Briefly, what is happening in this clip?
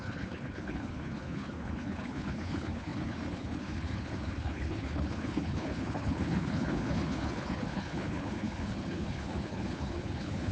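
Freight train cars rolling past at speed: a steady low rumble of steel wheels on the rails.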